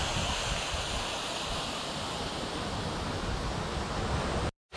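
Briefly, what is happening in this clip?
Steady rushing of sea surf breaking on a sand beach, mixed with small waterfalls pouring off a rock cliff onto the sand, swelling and easing with the waves.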